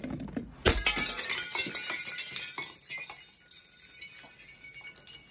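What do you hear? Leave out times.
Large glass bottle full of water beads bumping down concrete steps.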